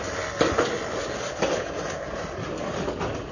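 Plastic toy push lawn mower rattling and clattering as a toddler pushes it over foam mats and concrete, with a few louder knocks.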